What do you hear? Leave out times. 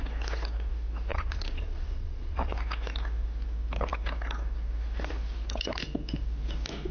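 Close-miked eating mouth sounds: wet sucking and slurping clicks as pink jelly is drawn out of plastic test tubes.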